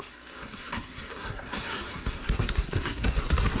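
Mountain bike riding down a dirt singletrack: tyres running over dirt, rocks and roots, with the bike's chain and frame rattling and knocking many times. It gets louder about two seconds in as the bike picks up speed.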